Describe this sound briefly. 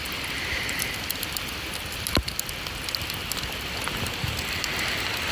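Campfire embers and charred logs crackling, with scattered sharp pops over a steady hiss.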